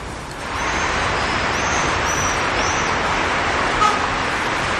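Street traffic noise: a steady wash of city traffic that swells about half a second in, with a few faint high chirps in the following couple of seconds.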